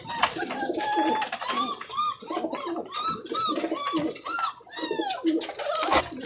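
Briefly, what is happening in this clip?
A flock of domestic pigeons cooing and calling, with many short, repeated higher calls over the low coos, and scattered sharp taps and clicks.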